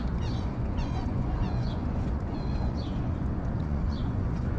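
Birds calling over and over in short, high, hooked calls, about two a second, over a steady low rumble. A sharp click comes right at the start.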